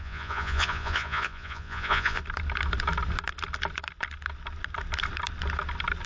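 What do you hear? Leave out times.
Riding noise picked up by a scooter-mounted camera in the rain: wind rumbling on the microphone, many raindrops ticking against the camera, and tyre hiss on wet tarmac.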